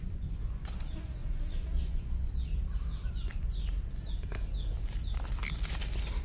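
A bird calling in a quick series of short, falling chirps for a few seconds, over crackling rustles of dry leaves as the kittens scuffle on them.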